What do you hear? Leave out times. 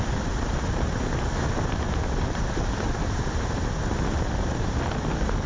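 Steady road and wind noise of a car driving down a mountain road, an even hiss heaviest in the low end with no distinct engine note or other events.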